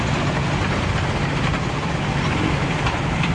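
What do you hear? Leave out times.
Several rental go-kart engines idling together while the karts sit stationary, a steady drone.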